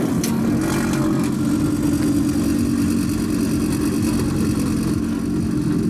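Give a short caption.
Audi TT RS's turbocharged five-cylinder engine idling steadily.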